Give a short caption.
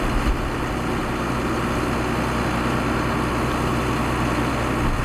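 Heavy diesel engines of dump trucks and a bulldozer running.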